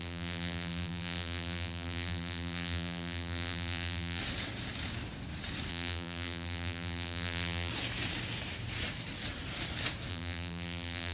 Sound effects > Objects / House appliances
VEGEMisc-Samsung Galaxy Smartphone, CU Bush, Rustle Nicholas Judy TDC
A bush rustling.
bush, foley, Phone-recording, rustle